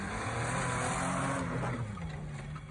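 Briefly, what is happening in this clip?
Mitsubishi Pajero engine revving hard under load off-road.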